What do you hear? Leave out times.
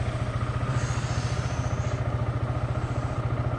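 Motor scooter engine idling steadily, with an even, rapid putter.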